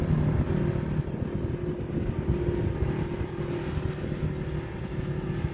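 Side-by-side UTV engine running steadily as the off-road vehicle drives away along a dirt trail, its sound slowly fading.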